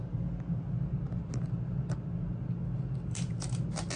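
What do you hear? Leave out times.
Adhesive tape being peeled back off a lithium battery module's plastic frame in short tearing rips.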